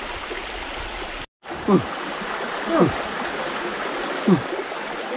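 Steady rush of a forest stream, broken by a brief dropout to silence about a second in. Over it come several short wordless voice sounds, each a quick sweep in pitch, mostly falling.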